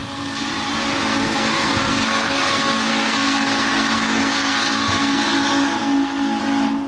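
Norfolk and Western Class J 611 steam locomotive's whistle blowing one long blast of about seven seconds. Several notes sound together over a loud hiss of steam, and the blast cuts off sharply at the end.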